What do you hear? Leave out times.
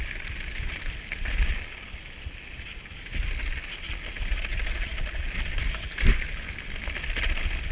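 Mountain bike riding fast down a dirt trail, heard from a camera on the rider: wind rumbling on the microphone over the hiss of tyres on loose dirt and gravel.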